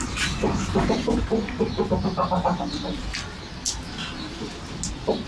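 Domestic hen clucking in two runs of short, quick notes, the first about half a second in and a shorter one near the end, with a few sharp clicks between them.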